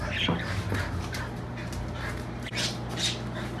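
A few short, faint pet-animal noises in a small room, over a low steady hum.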